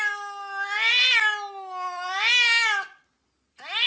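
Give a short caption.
Domestic cat meowing in long, wavering calls, each rising and falling in pitch, about a dozen in all, coming in runs of two or three with short pauses between.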